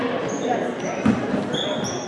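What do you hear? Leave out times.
Basketball game in an echoing gym: a ball dribbling on the hardwood floor, sneakers squeaking, and players and spectators calling out.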